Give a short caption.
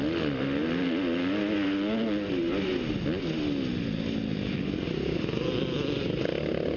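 Motocross bike engine under hard riding, heard up close from the bike itself, its pitch climbing and dropping over and over as the throttle is opened and closed through corners and gear changes.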